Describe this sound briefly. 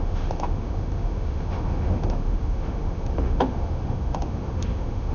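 Laptop keyboard clicked in a few scattered, light keystrokes, irregularly spaced, over a low steady room hum.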